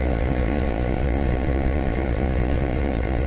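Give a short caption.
Railway turntable rotating with an electric locomotive aboard: a steady low mechanical hum and rumble with a faint steady whine above it.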